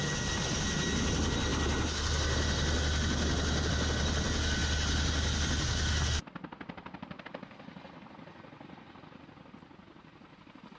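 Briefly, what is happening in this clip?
Loud, steady drone of a CH-47 Chinook heard from inside its cabin, with a deep hum and high whines.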